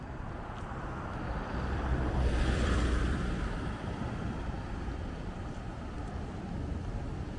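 A car passing close by on the road, its noise swelling to a peak about two to three seconds in and then fading, over a steady rumble of wind on the microphone.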